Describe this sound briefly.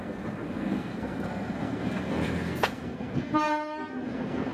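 Vintage Sydney electric suburban train, heritage set F1, running past and pulling away: a steady rumble of wheels on the track.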